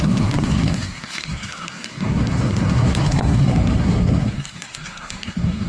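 A person blowing hard into a small wood campfire to get the kindling going: three long blows, a short one at the start, a longer one about one and a half seconds in and another near the end, with the burning kindling crackling and popping between and under them.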